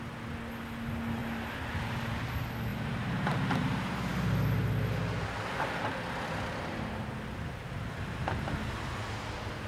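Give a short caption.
Road traffic at an intersection.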